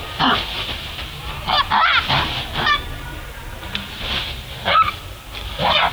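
Young long-tailed macaque screaming in about six short, high-pitched calls at irregular intervals, a distress call while a bigger monkey pins it down.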